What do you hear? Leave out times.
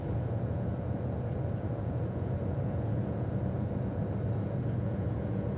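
City bus engine running and tyre and road noise, heard steadily from inside the cabin while the bus is moving, with a faint steady hum.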